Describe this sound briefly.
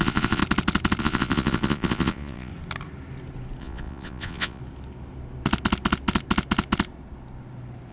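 Airsoft rifle firing on full auto.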